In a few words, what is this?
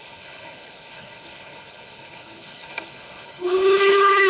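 steam whistle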